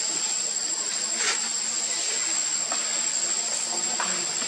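Forest insects droning steadily with a constant high-pitched whine, and a brief sharper sound about one and a half seconds in.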